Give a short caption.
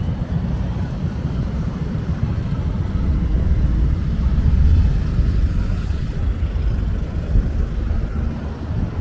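Steady low rumble of road traffic on a wide multi-lane city road.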